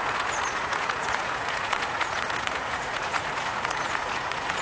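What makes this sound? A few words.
rain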